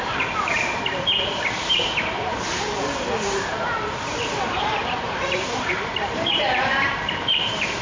in the small Park, Children and the elderly, Sweep the floor, Sony ECM-MS907+Sony Hi-MD MZ-RH1